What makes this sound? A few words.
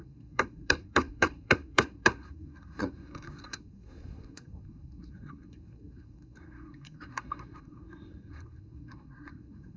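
tapping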